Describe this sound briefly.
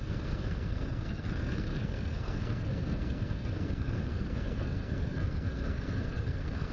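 Modenas Ninja 250 motorcycle riding at highway speed: steady engine sound under heavy wind rush on the microphone.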